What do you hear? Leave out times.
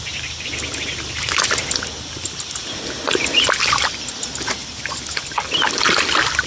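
Hands digging and groping in thick wet mud and shallow muddy water.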